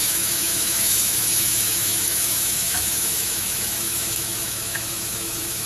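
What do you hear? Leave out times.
Minced garlic sizzling in hot oil in a ceramic frying pan as it is sautéed.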